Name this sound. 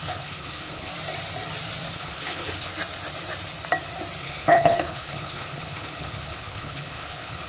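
frying food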